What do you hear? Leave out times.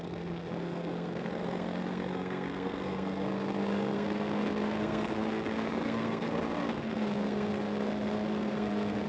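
A 1962 Matchless G50's single-cylinder four-stroke racing engine at full racing speed, heard from a camera mounted on the bike. Its note climbs and falls as the rider accelerates and backs off through the corners.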